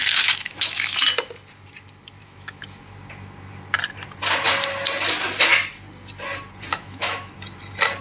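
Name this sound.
plastic bag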